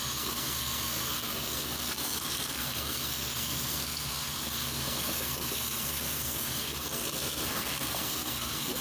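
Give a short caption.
Tap water running into a sudsy sink while a soapy sponge is squeezed and wrung, the foam crackling.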